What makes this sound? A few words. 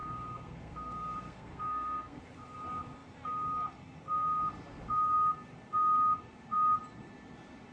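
warning beeper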